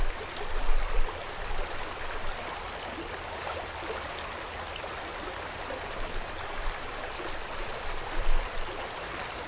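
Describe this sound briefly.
Shallow mountain stream rushing over a rocky bed, a steady splashing hiss.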